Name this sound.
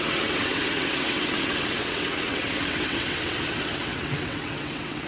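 diesel engine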